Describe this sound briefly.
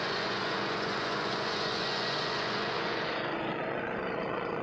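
Riding lawn mower engine running steadily under way, heard from close by on the machine.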